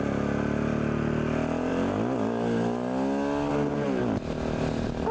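KTM motorcycle engine pulling along the road. Its revs dip for a gear change about one and a half seconds in, climb again, and then drop away as the throttle closes near the end.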